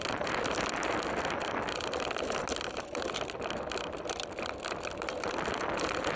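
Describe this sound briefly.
Mountain bike riding a rough gravel and dirt trail, heard from a camera mounted on the bike: tyres crunching on gravel and wind on the microphone, with frequent rattles and knocks as the bike runs over bumps.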